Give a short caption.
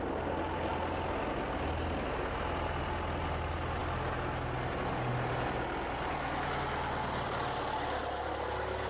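John Deere tractor's diesel engine running steadily close by, its low note shifting a little in pitch as it works.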